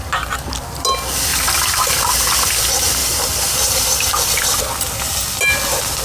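Coconut milk being hand-squeezed from grated coconut into a steel bowl: a steady splashing trickle as the milk runs back into the bowl, with a few sharp knocks of hand and pulp against the metal.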